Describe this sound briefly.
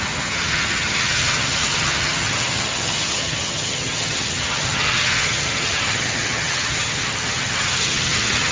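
Steady hiss with a low, even mechanical hum underneath and a few brief louder swells: workshop background noise.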